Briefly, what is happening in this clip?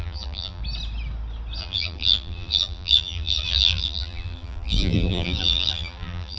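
A flock of galahs calling from a tree: many short, high calls overlapping in dense bursts, with brief lulls.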